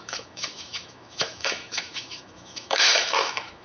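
Tarot cards being shuffled and handled: a run of light card flicks and slaps, with a louder flurry about three seconds in.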